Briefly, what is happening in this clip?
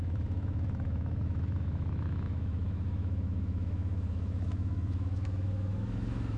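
Can-Am Outlander ATV engine running steadily as it is ridden along at an even pace, heard close up from the handlebars.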